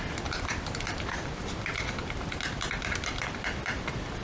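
Airbrush paint being stirred in a small plastic mixing cup: a stirrer clicks and taps against the cup wall in quick, irregular ticks, several a second.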